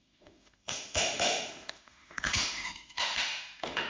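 Hard plastic ice-pop mold being handled and pried open: a run of sharp plastic clicks and taps, beginning about a second in, several in quick pairs.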